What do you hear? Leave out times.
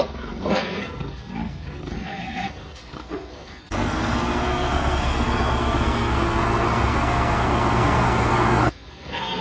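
Pigs grunting and calling loudly, one call after another, in a crowded pen.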